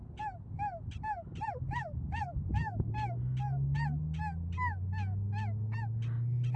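Prairie dog barking over and over, short downward-sliding chirps at about three to four a second: the repeated bark prairie dogs give in alarm. A low hum slowly rising in pitch runs under it from about two and a half seconds in.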